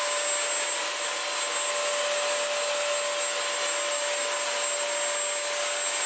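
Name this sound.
vacuum cleaner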